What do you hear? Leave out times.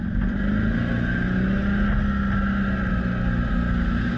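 Quadzilla X8 quad bike's V-twin engine running under way.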